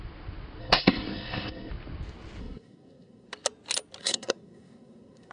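Remington 700 bolt-action rifle in .308 Winchester: a single sharp shot about half a second in over a steady rumble that cuts off abruptly. About three and a half seconds in comes a quick run of metallic clicks as the bolt is worked back and forward.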